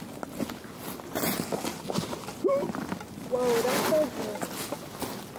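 Dry leaf litter rustling and crunching underfoot, with scattered clicks and scrapes as an arrow stuck in a small tree trunk is worked at by hand and with pliers. A few faint, brief vocal sounds.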